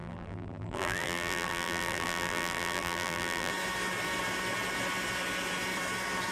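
Stihl two-stroke chainsaw idling, then revved up to full throttle about half a second in and held at a steady high pitch while the bar carves into the wood.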